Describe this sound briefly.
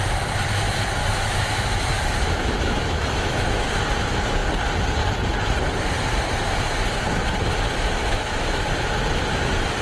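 Steady, loud rush of freefall wind over a helmet camera's microphone.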